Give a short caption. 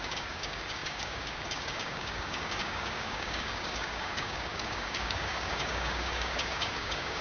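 Steady rain falling, an even hiss sprinkled with many small ticks of single drops.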